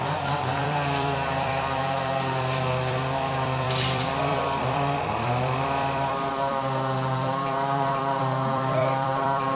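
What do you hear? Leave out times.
An engine running steadily.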